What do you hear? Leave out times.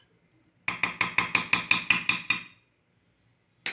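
Mesh strainer knocked and rattled against a metal cooking pot.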